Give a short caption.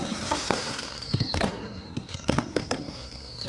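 Fireworks display: a rapid, continuous string of aerial shell bangs and crackles, with high whistles that fall in pitch repeating through most of it.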